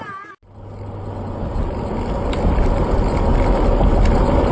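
Steady road and wind noise of a moving car, heard from inside the car through a dash camera, with a low hum, growing slowly louder. It follows a brief fading wavering tone and a moment of silence at the start.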